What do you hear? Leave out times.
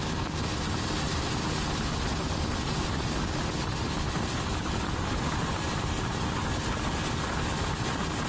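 A river boat's outboard motor running steadily while under way, a constant unbroken drone.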